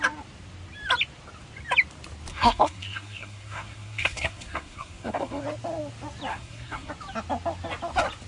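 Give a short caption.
Chickens, a rooster and hens, clucking in many short, overlapping calls as they are hand-fed cooked rice, with a few sharp clicks standing out.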